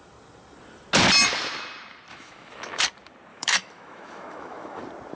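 A single shot from a Henry Long Ranger lever-action rifle in .308 Winchester, its report trailing off over about half a second. About two seconds later come two sharp metallic clacks under a second apart as the lever is worked open and shut.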